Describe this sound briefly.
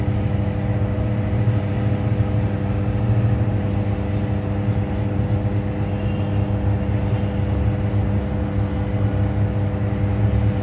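Steady electrical hum of high-voltage substation equipment: a low drone with several even, unchanging overtones over a constant low rumble.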